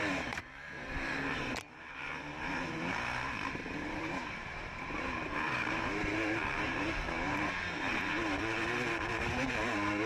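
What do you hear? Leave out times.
Off-road dirt bike engine revving up and falling off over and over as the rider works the throttle on a rough trail.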